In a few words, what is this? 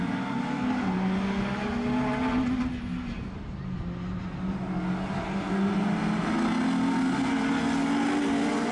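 race car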